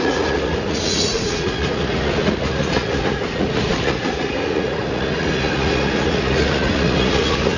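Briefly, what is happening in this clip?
Freight cars of a long mixed freight train rolling past close by, steel wheels clattering steadily over the rails with a faint high squeal at times.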